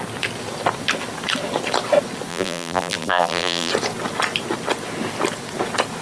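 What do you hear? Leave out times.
Close-miked eating sounds of two people eating egg and vegetable curry with rice by hand: wet chewing, lip smacks and mouth clicks, with a few sharper, louder bites throughout.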